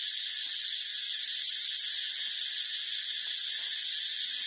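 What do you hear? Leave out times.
A steady, high-pitched hissing whine that does not change.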